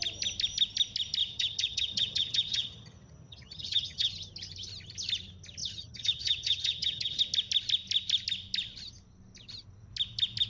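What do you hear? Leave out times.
Bar-winged prinia (ciblek) singing.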